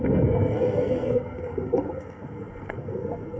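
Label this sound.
water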